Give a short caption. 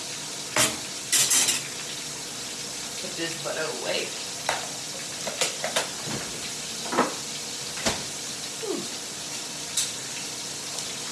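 Food sizzling steadily in a hot frying pan.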